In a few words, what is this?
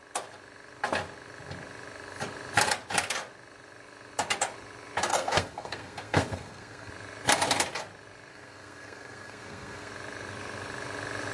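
wheel chock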